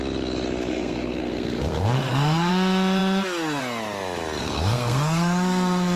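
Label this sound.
chainsaw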